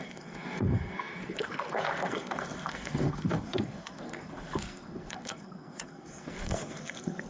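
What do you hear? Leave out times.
Irregular knocks, bumps and rustling from fishing gear and a paddle being handled in a plastic kayak.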